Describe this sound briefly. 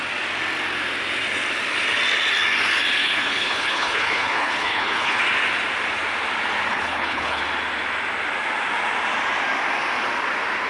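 Road traffic on a busy highway: motorcycles, scooters and cars passing in a steady stream, growing louder as vehicles go by close.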